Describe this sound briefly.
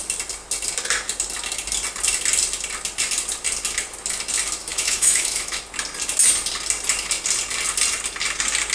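Mustard and cumin seeds popping in hot oil in a steel bowl covered with a steel plate.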